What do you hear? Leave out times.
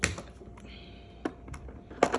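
Cordless electric drill-driver backing out three screws from a vacuum's filter cover.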